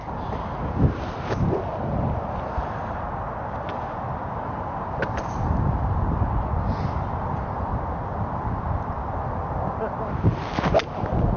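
A golf iron striking a ball off the turf: one sharp crack just before the end, the loudest sound here. It sits over a steady low background noise, with a couple of fainter clicks earlier on.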